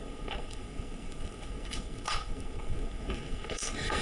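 A few sharp plastic clicks and taps as a SATA-to-USB adapter is pushed onto a 2.5-inch hard drive's SATA connector and its cable is handled. The loudest click comes a little over two seconds in, another just before the end.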